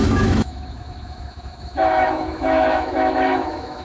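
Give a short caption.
Diesel freight locomotives sounding their air horns in a series of short and long blasts, with the rumble of the passing trains between the blasts.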